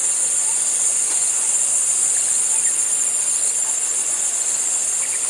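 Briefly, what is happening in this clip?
Steady high-pitched insect chorus buzzing without a break, with a fine pulsing texture.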